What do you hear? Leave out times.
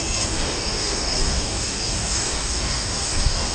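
Steady high-pitched insect chirring, with a few dull low thumps.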